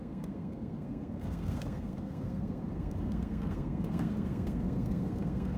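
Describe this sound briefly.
Airbus A320neo cabin noise on final approach: a steady engine hum with a faint whine.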